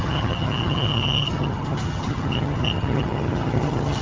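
Passing road traffic with a traffic police officer's whistle blowing a run of short peeps, one longer blast about one and a half seconds in, and a few more short peeps near the three-second mark, signalling a car to pull over.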